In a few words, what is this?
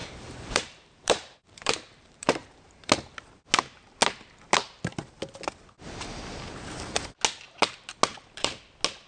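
wood splitting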